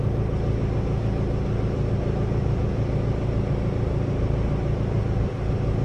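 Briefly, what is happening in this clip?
A steady low mechanical hum with a rumble, even and unchanging throughout.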